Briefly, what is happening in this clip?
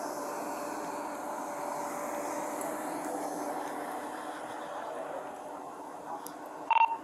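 Vehicles idling: a steady, even engine hum with a constant low drone.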